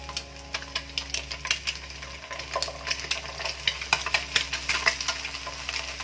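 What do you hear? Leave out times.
Nylon spatula scraping and knocking against a granite-coated wok while scrambled egg fries in oil.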